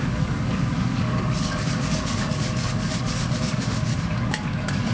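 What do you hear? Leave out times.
Hot oil in a commercial deep fryer sizzling loudly as frozen fries go into the basket.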